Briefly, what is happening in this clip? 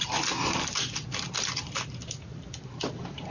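Close-miked chewing and crunching of freezer frost and ice.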